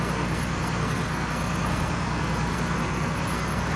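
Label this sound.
truck engine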